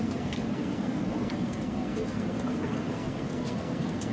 koeln airport, entering plane
recorded july 18, 2008.